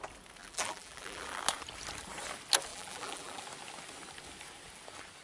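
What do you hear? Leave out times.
Baitcasting rod and reel being cast from a boat.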